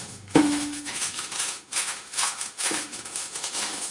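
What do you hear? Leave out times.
Hands handling CD cases, a CD booklet and their packaging on a cardboard desk mat: scattered light clicks and taps.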